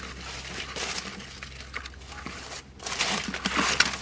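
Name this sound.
clicking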